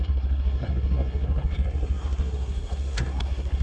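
Honda Activa scooter's single-cylinder four-stroke engine idling steadily, a low, evenly pulsing rumble.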